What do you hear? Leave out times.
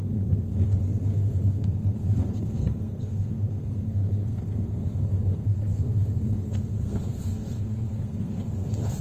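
Steady low rumble of a car driving slowly.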